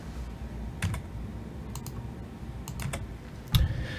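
A handful of separate computer keyboard keystrokes, roughly one a second, over a low steady room hum.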